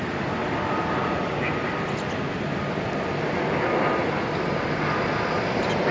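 Distant jet airliner flying low, a steady rushing drone that grows slightly louder over the last few seconds.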